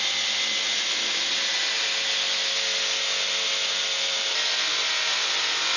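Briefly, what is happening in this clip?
A workpiece pressed against a spinning abrasive wheel on an electric motor: a steady hissing rasp that shifts in tone several times.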